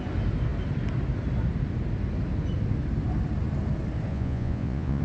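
Busy city road traffic: cars and motorbikes running by, a steady rumble with no break.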